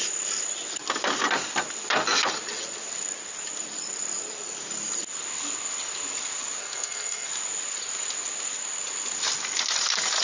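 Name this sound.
insects, bamboo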